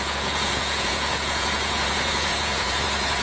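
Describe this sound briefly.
Vertical band sawmill running steadily, its blade sawing lengthwise through a large trembesi (rain tree) log into slabs. Steady machine hum under the sawing.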